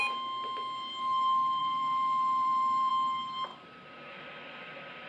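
Weather radio receivers sounding their alert during a NOAA Weather Radio Required Weekly Test: a brief beep, then one steady, shrill tone near 1 kHz that grows louder partway through and cuts off suddenly about three and a half seconds in, leaving a faint radio hiss.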